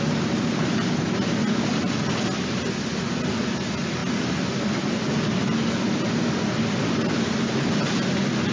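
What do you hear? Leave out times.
Cabin noise of an RTS city transit bus under way.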